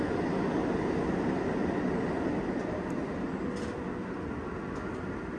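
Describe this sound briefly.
Kawasaki R-62 subway train running through a tunnel, heard from inside the front car: a steady rumble with clatter of wheels over rail joints.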